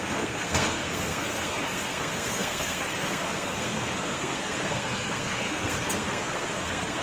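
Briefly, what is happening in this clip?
Steady rushing air noise of a laboratory flow hood's blower fan, with a few faint clinks of glassware being handled.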